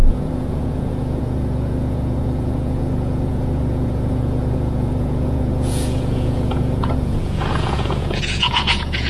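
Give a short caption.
Car engine and road noise at low speed.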